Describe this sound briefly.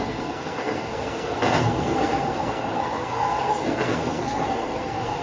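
Electric commuter train running at speed, heard from inside the car behind the front window.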